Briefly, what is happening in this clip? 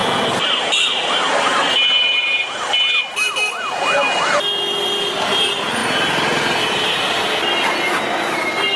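Busy street traffic with voices.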